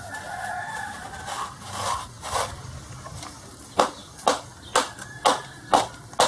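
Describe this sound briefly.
Chickens clucking with a rooster crowing in the background.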